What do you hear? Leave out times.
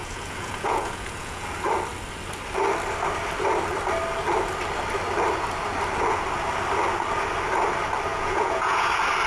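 Model GWR steam tank locomotive pulling its train away.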